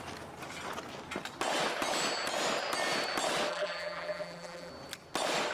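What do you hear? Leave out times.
A string of gunshots at a cowboy action shooting stage, with steel targets clanging and ringing as the hits land.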